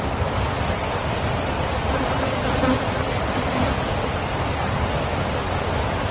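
Forest insects buzzing steadily in a high, thin drone, with short chirps repeating about once a second, over a low steady rumble.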